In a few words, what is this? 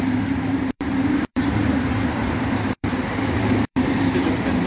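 traffic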